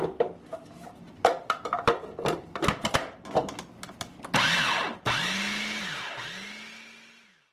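Plastic clicks and knocks as a food processor is handled, then its motor starts about four and a half seconds in, puréeing cooked sweet potatoes. The motor's pitch rises and dips twice before the sound fades out.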